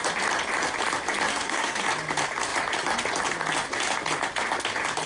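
A group of people applauding, many hands clapping at once without a break.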